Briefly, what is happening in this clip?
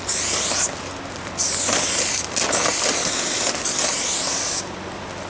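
Aerosol spray paint can with a fat cap spraying silver paint onto a steel tank car, hissing in long bursts broken by short pauses as the nozzle is pressed and released.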